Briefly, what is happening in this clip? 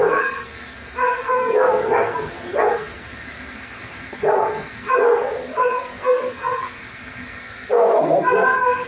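Dog barking in repeated bursts of several quick barks.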